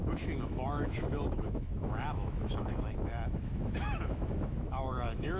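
Strong wind buffeting the microphone on a sailboat's foredeck under way, a steady low rumble throughout. A person's voice is heard faintly and indistinctly through it several times.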